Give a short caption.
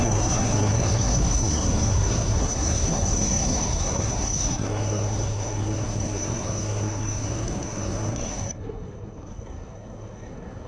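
Helicopter rotor and turbine running, with a steady high whine.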